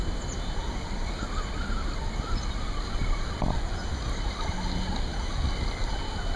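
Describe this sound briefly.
Traxxas Summit RC truck churning through shallow creek water, its wheels splashing and its electric motor faintly whining, with a low rumble throughout.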